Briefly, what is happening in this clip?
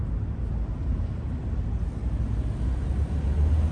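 City street traffic: a steady rumble of road vehicles.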